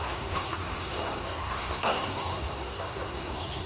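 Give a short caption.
A stuffed kachori deep-frying in hot oil: a loud sizzle and bubbling as it goes in, slowly settling to a quieter steady fry.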